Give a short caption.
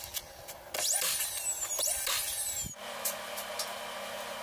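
A few sharp knocks and clicks from carpentry work with a cordless drill on a wooden frame.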